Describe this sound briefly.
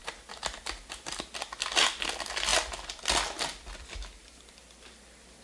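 A foil trading-card pack being torn open by hand.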